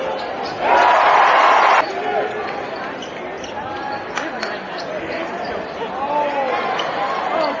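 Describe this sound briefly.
Live sound of a basketball game in an arena: a ball bouncing and sneakers squeaking on the hardwood under distant voices.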